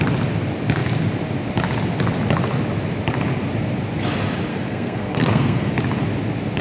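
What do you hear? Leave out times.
Basketballs bouncing on a wooden gym floor and striking the backboard and rim, a string of irregular thuds and bangs that echo around the hall.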